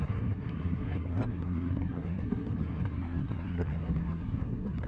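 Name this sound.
light aircraft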